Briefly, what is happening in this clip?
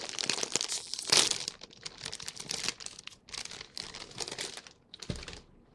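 Plastic potato chip bag crinkling and crackling as it is handled and pulled open.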